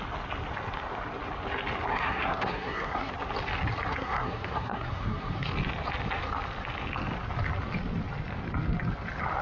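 Wind rumbling on the microphone, with scattered light crackles and clicks.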